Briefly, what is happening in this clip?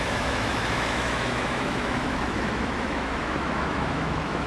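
Road traffic.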